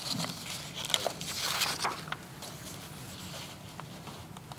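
Soft rustling and scattered small clicks close to a handheld microphone, busiest in the first two seconds and sparser after, over a faint steady low room hum.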